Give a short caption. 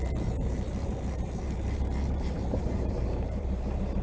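Fishing boat's engine running steadily at low revs, a constant low hum under a haze of wind and water noise.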